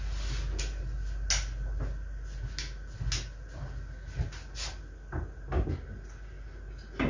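Light, scattered knocks and clicks of things being handled in a kitchen, about eight over several seconds, the kind made by cupboard doors and dishes being moved.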